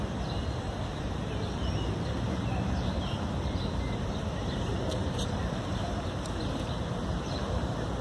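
Outdoor ambience: steady wind noise buffeting the microphone, with a few faint high chirps now and then.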